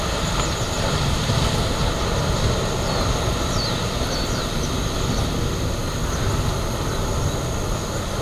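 Lava fountain of a Kilauea fissure eruption giving off a steady deep rumble as molten spatter is thrown continuously into the air.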